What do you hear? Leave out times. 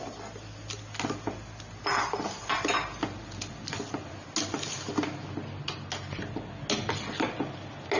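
A metal spoon stirring a thick jackfruit and ground-coconut mixture in a stainless steel pot, clinking and scraping irregularly against the pot's side.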